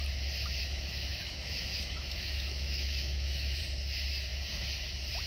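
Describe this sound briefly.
Steady high-pitched chorus of night insects, faintly pulsing, over a low steady rumble.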